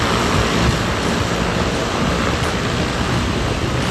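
De Havilland Canada Otter floatplane's engine and propeller running steadily and loudly as it taxis across the water on its floats.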